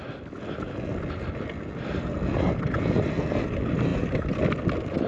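Talaria MX4 electric dirt bike ridden over a rough dirt trail: a steady rush of wind and tyre noise with scattered knocks and rattles from the bike over bumps, and no engine note.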